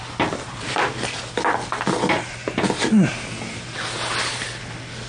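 Handling noise from a flat blue chafe-guard hose being worked over the end of a short pipe: a string of light taps and knocks over the first three seconds, then a soft rustle.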